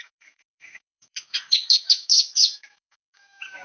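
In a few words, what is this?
monkey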